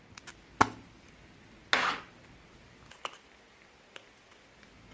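Plastic cow-shaped slime container being handled and pulled open: a few small clicks, a sharp snap about a second in, a brief rasping sound near two seconds, then a couple of lighter clicks.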